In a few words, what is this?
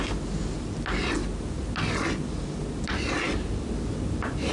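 chalk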